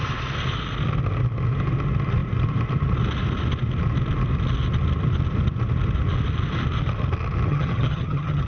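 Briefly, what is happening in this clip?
Loud, steady rush of freefall wind over a helmet-mounted camera during a skydive.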